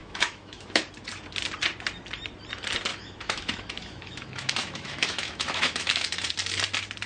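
Packing material coming off a new iMac: a white foam sleeve lifted away, then clear plastic protective film peeled from the screen, crinkling and crackling in many quick sharp rustles.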